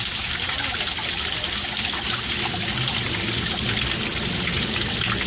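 Small garden waterfall: a thin stream of water falling down a rock face and splashing into a pond, a steady trickle with scattered small splashes.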